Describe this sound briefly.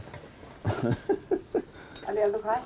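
Brief, quiet voices, with a few faint clicks as fingers crumble butter into a flatbread on a steel plate.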